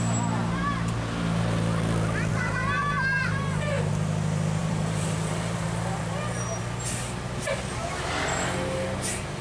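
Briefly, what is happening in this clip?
Tour bus diesel engine running steadily under load as the bus climbs a tight bend.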